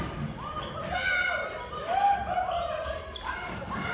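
A sharp thump right at the start, then wordless voice sounds: pitched calls and chatter that slide up and down in short phrases.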